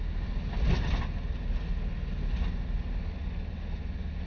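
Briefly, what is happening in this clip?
1962 Volkswagen Beetle's air-cooled flat-four engine running steadily under way, heard from inside the cabin along with road noise.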